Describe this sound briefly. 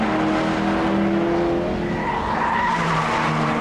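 Racing touring-car engines running hard as cars pass on the circuit, several engines overlapping with their pitches rising and falling.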